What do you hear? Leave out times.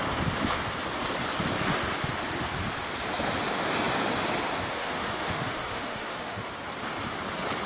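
Sea surf: small waves breaking and washing in the shallows, with wind buffeting the microphone.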